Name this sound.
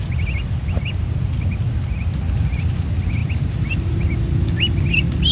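duckling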